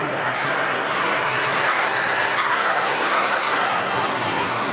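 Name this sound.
diesel locomotive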